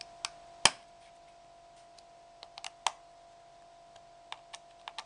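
Precision screwdriver nipping up tiny screws on an iPod Touch 2G/3G's metal plate: scattered small sharp clicks of the driver tip on screws and metal, the loudest about one second and three seconds in, over a faint steady hum.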